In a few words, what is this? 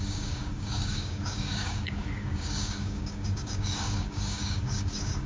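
marker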